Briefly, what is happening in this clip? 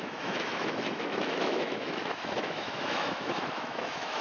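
Boeing 737-800 jet airliner's CFM56 engines rushing through touchdown and rollout on a wet runway.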